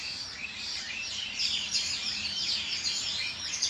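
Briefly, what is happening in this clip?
Sliced onions and whole spices frying in hot oil in an aluminium karahi, a dense sizzle and crackle of spitting oil.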